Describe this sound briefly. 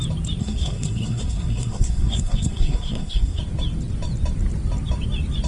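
Steady low rumble of wind on the microphone.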